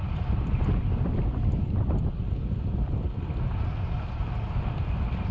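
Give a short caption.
Steady wind rushing over the microphone of a cyclist riding at speed, with a faint steady hum underneath.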